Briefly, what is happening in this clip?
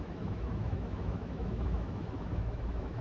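Water taxi's engine running steadily under way, a low hum, with wind buffeting the microphone and water rushing along the hull.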